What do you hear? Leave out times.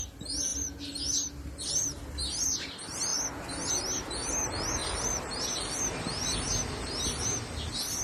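Nestlings begging from the nest.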